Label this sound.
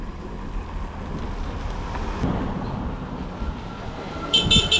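car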